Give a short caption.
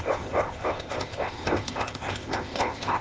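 Garden-scale model steam train running.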